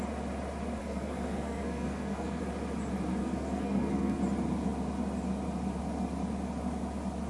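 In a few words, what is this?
rumble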